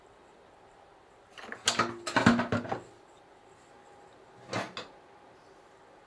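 Metal offset spatula clattering and scraping against a metal cake pan: a burst of knocks and scrapes about one and a half seconds in, then two short knocks about four and a half seconds in.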